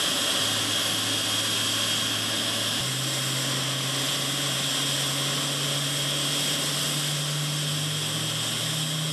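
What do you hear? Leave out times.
Boeing 777 airliner's turbine whine.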